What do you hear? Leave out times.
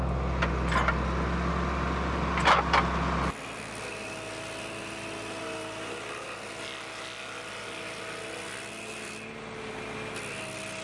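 A louder, deeper machine noise with a few sharp cracks.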